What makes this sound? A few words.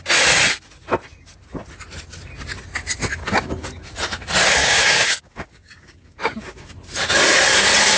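hole saw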